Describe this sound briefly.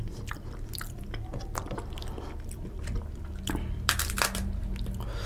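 Close-miked eating by hand: steady wet chewing and lip-smacking of khichuri and fried hilsa fish, broken by several loud, sharp crunches of crisp papad.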